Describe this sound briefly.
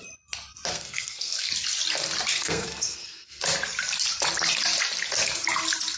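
Young ducks splashing and paddling in a plastic tub of water.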